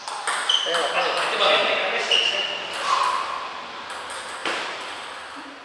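Plastic table tennis ball bouncing a few times on the table between points, each bounce a sharp click with a short ping, with voices in the background.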